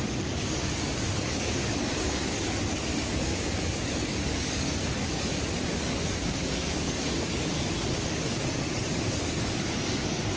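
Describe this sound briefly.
Rushing white-water rapids of a fast mountain river.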